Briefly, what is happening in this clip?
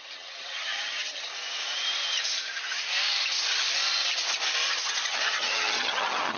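Rally cars at speed on a snowy gravel stage, their engines revving hard and dropping in pitch at each gear change, over the hiss of tyres on snow and gravel. Several separate passes are cut together, with abrupt jumps in the sound.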